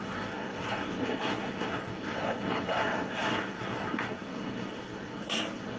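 A spoon stirring gravy in a roasting pan: soft liquid swishing and scraping against the pan. A small click and then a sharper click, the loudest sound, come near the end.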